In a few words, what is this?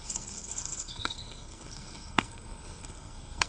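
footsteps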